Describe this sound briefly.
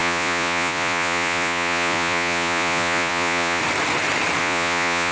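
Heavy rain falling in a steady, loud downpour, with streams of runoff pouring off a roof edge and splashing onto the wet ground.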